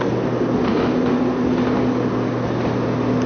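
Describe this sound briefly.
A steady low electrical hum with several even overtones, holding constant throughout, and a few faint clicks or knocks.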